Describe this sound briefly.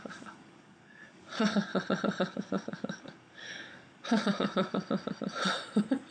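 A woman's deliberate, forced laughter: three bursts of rapid, evenly pulsed 'ha-ha-ha', with short breaths drawn between them. It is 'serious laughter', a laughter-yoga exercise laughed on purpose with a straight face.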